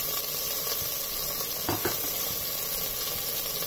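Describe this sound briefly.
Sliced onions frying in hot oil with whole spices, a steady loud sizzle.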